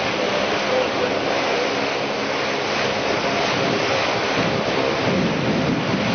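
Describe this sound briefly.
Wind buffeting the microphone over water rushing past the hull of a moving tour boat, steady throughout, with a faint engine hum underneath.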